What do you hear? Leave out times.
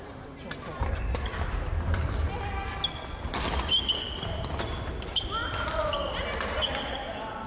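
Badminton hall sounds: sharp clicks of rackets hitting shuttlecocks and short squeaks of shoes on the wooden court floor, scattered irregularly, with people talking in the background.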